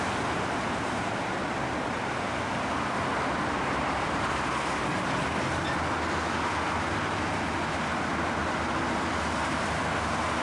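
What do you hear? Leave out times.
Steady road traffic noise from a motorway, with a low steady hum underneath.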